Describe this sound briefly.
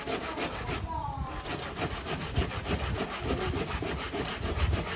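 Fresh coconut being grated by hand on a flat metal grater: a steady run of quick rasping strokes, pausing briefly now and then.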